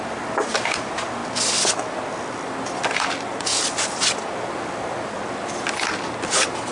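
Sheets of scrapbook paper rustling and flapping as they are handled and shuffled through, in short scattered bursts.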